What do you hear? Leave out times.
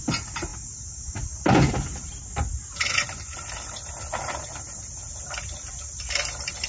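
Steady high trilling of insects.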